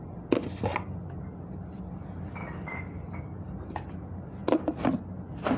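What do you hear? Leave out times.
A steady low hum with scattered clicks and knocks.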